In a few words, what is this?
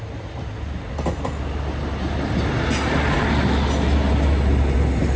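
diesel train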